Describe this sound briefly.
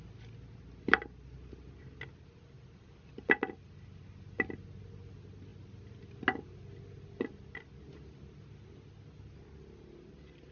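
Sharp knocks and taps from a machete and a wooden plank being handled and set down on a wooden stump block. There are about a dozen, spaced irregularly, each with a short ring, over a steady low rumble.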